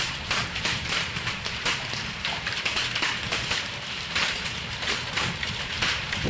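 Hailstorm: rain and hailstones striking the ground, a steady hiss with many sharp, irregular ticks of impacts.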